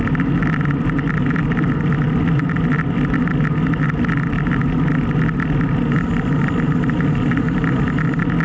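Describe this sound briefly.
Steady, loud wind noise rushing over an action camera's microphone while riding a bicycle into a head wind.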